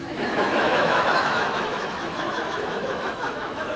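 Audience laughing, swelling quickly just after the start, loudest about a second in, then tapering off.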